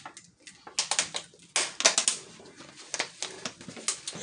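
Irregular sharp crackles and clicks of eating at a table, from crunching fried chicken and a crinkling plastic water bottle, several a second with short gaps.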